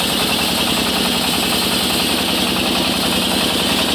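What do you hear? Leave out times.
Sawmill band saw ripping lengthwise through a mahogany beam: a loud, steady mechanical whine and rasp with a fast rattle running through it.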